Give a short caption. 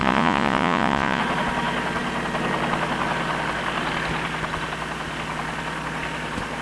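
Helicopter in flight: steady rotor chop with a whining turbine tone, slowly fading.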